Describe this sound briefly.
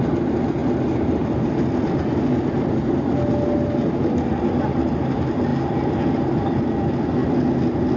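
Steady drone of a Boeing 737's engines and rushing air, heard inside the passenger cabin in the climb after take-off.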